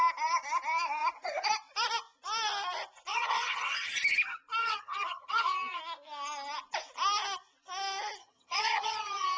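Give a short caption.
A baby laughing: high-pitched giggles and squeals, one burst after another with short breaths between.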